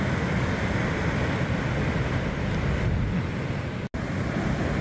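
Steady wind buffeting the microphone over the wash of breaking surf, with an instant's gap in the sound about three and a half seconds in.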